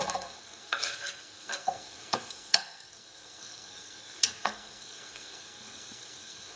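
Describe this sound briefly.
Chopped red onion being scraped off a wooden chopping board with a knife into hot olive oil in a nonstick frying pan, a string of knocks and scrapes.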